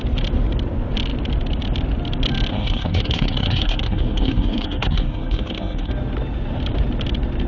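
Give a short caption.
A car's road and engine noise heard from inside the cabin while driving: a steady low rumble, with frequent short clicks and crackles throughout.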